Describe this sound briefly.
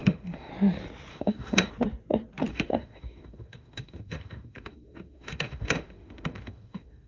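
Irregular clicks and light knocks of hands handling objects.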